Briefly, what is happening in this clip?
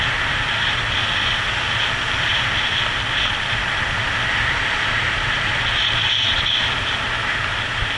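Steady wind rushing over the microphone of a paraglider in flight, with a low buffeting rumble.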